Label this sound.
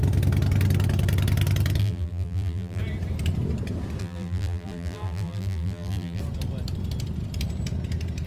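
motorcycle engine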